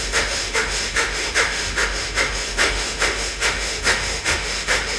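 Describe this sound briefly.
Breath of fire through one nostril, the other held closed.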